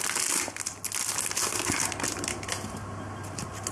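A foil trading-card packet being torn open and crinkled in the hands, a dense crackling that fades after about two and a half seconds as the cards are slid out.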